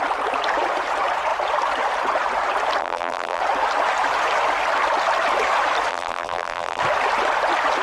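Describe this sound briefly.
Running water: a steady, even rush speckled with fine trickling ticks.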